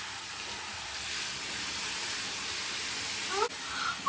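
Handheld shower head spraying water onto hair: a steady hiss of running water. A short rising vocal sound comes in near the end.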